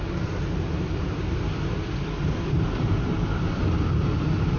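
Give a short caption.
Adtranz GT6M low-floor tram running, a muffled low rumble.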